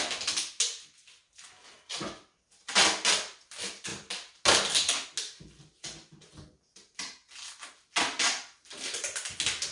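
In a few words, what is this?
duct tape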